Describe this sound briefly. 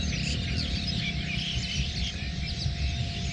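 A dense chorus of many small birds chirping over each other, with a steady low rumble and a faint steady hum underneath.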